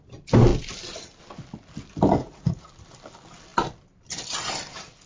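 Plastic bag wrapping on a juicer base crinkling and rustling as it is handled, with a loud thump about half a second in and a few lighter knocks later.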